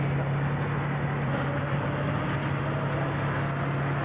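Tamper P811S track renewal machine running with a steady, constant low drone and machinery noise as it works through the track, replacing wooden ties with concrete ties.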